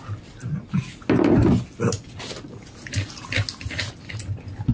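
Eating noises: chewing and mouth sounds, with small clicks and rustles, and one louder, fuller sound lasting about half a second near the start.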